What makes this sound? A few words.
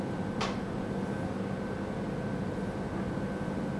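room hum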